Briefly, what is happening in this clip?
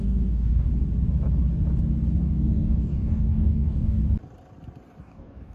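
Steady low rumble of a vehicle driving on the road.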